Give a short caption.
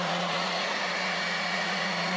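Random orbital sander with a buffing pad running steadily while buffing wax on a wooden tabletop.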